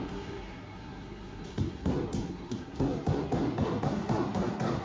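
Hammer striking a steel drift pin to drive a pin into a plastic tabletop conveyor chain: after a short pause, a quick run of light blows, about three to four a second, starting a little under two seconds in.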